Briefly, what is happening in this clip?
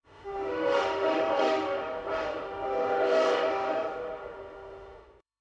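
A series of different train horns sounding one after another, each a chord of several steady tones: four short blasts.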